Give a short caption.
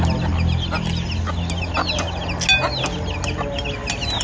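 Chickens clucking, with many short, high, falling calls throughout.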